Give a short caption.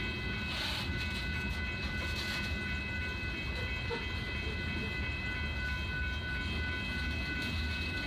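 Union Pacific freight train's hopper cars rolling past on the track in a steady, heavy rumble.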